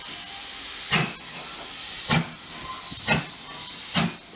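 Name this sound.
steam locomotive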